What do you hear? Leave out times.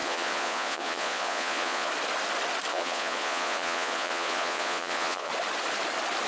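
Shallow stream rushing steadily over a low line of piled stones, with a few brief clicks now and then.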